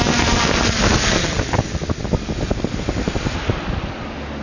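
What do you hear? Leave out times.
FPV hexacopter's propellers running with heavy wind noise as it sets down on gravel, with a scatter of ticks at touchdown.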